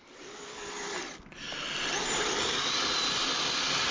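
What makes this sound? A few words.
RC snowcat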